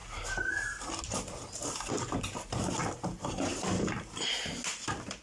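Scattered light knocks and clicks as a Yihua 937D soldering station is handled and set down on a workbench, the sharpest about one and a half and three and a half seconds in, with a few faint short high-pitched sounds between them.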